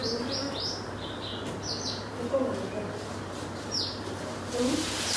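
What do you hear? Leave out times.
Small birds chirping in quick, short, high notes that fall in pitch, repeated throughout.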